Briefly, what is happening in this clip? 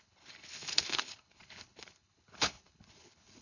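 Clear plastic wrapping on a new tool set crinkling and rustling as it is handled, in several short bursts.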